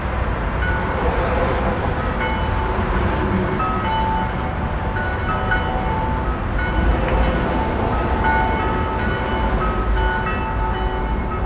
In the middle church bell ringing.